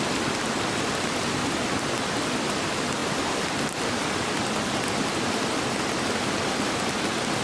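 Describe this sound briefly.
Wood campfire crackling with a steady dense hiss, with a few sharp pops standing out.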